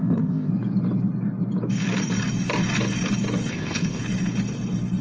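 A Victor Victrola VV-IX's toggle-action manual brake pressed by its handle against the spinning turntable rim: a rough rubbing noise with small clicks sets in about two seconds in as the brake slows the turntable, over a steady low hum.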